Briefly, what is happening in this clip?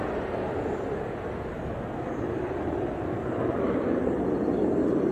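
Jet noise from a Mitsubishi F-2 fighter's single F110 turbofan as it climbs away after takeoff on afterburner.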